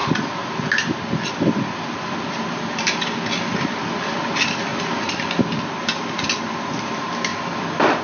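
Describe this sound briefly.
A shucking knife clicking and scraping against the ridged shell of a red clam (ark clam) as it is pried open and cleaned. The clicks are sharp and irregular, over a steady hiss.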